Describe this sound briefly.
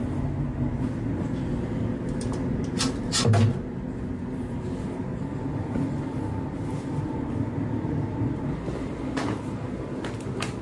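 A few scattered knocks and clicks over a steady low room hum.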